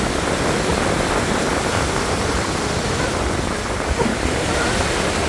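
Sea waves breaking and washing on the shore: a steady, even rush of surf.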